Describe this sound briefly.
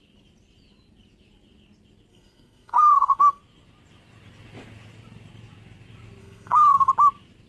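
Zebra dove (perkutut) cooing.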